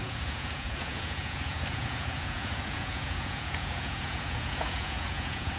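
Steady low rumbling background noise, with a few faint clicks.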